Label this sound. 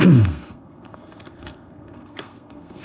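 trading cards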